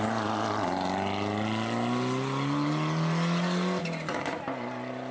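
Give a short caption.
Two rally cars driven hard, one after the other. First a Ford Escort RS Cosworth's turbocharged four-cylinder accelerates toward the camera, its note climbing and dropping back at each gear change.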